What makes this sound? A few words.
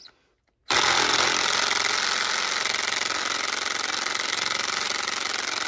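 impact driver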